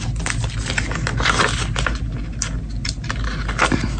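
Stickers being peeled from their sheet and pressed onto a paper journal page: light papery rustles, crinkles and small taps at irregular intervals, with a louder crinkle about one and a half seconds in and another near the end.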